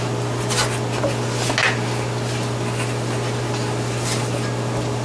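Soft rubbing and scraping of eggplant slices being pressed and turned in flour in a plastic container, with a few light clicks and one sharper click about two seconds in, over a steady low hum.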